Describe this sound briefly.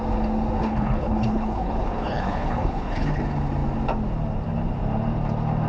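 Rally car engine heard from inside the stripped, roll-caged cabin, revving up and dropping back repeatedly as the car is driven hard, with a few sharp knocks now and then.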